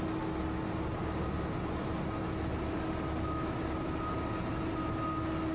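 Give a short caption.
Heavy mining machinery running steadily: a constant deep drone with an unchanging hum at one pitch, and a few faint clanks.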